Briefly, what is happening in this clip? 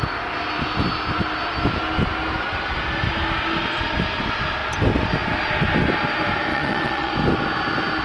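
Airbus A319 jet engines on a landing approach, passing low overhead. A steady roar swells as the aircraft comes close, and its high whining tones slide down in pitch as it goes by. The engine noise carries on as the aircraft rolls along the runway.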